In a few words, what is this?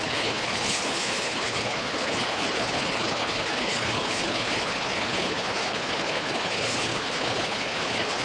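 rushing noise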